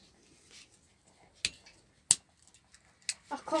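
A few sharp, separate clicks from fingers tapping and handling a smartphone, about 1.3, 2.1 and 3.1 seconds in, with little else between them.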